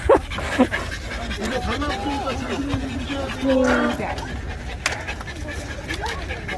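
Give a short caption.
Poodle panting quickly and hard, overheated and tired from climbing in the heat, with people's voices over it.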